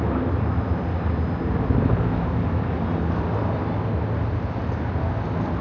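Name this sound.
engine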